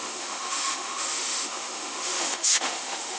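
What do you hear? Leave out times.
Vertical milling machine running with an end mill cutting a slot in a cold-rolled steel jaw blank: a steady hum under a series of short hissing bursts.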